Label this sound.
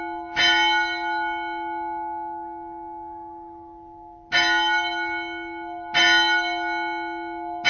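church bell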